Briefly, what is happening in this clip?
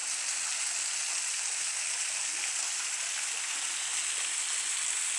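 Small waterfall splashing down the rocks of a grotto into a pool: a steady rush of falling water.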